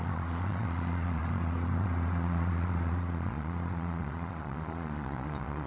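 Steady low hum of passing road traffic, swelling a second or two in and then easing off.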